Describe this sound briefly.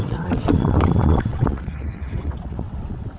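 Fishing reel being cranked to bring in a hooked fish, its gears whirring and clicking unevenly.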